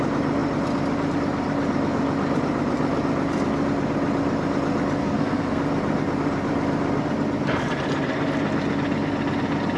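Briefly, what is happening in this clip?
Tractor engine running steadily at a constant speed.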